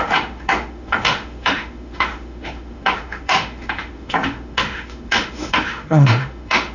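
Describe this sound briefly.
A spoon and chopsticks knocking and scraping against a metal tray of black-bean-sauce noodles.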